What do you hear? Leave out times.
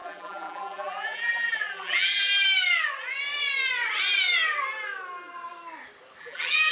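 Two domestic cats meowing at each other face to face, a series of long, wavering calls that rise and fall in pitch.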